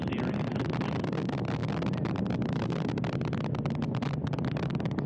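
Antares 230 rocket's first stage (two RD-181 engines) climbing after liftoff: a steady, crackling rumble heard from the ground.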